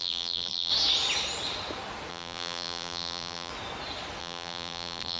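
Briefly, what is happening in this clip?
Male blue-and-white flycatcher singing.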